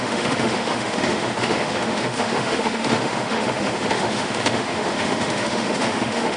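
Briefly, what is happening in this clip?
Heavy rain falling steadily on a corrugated zinc sheet roof: a dense, unbroken patter of drops on the metal, with no thunder.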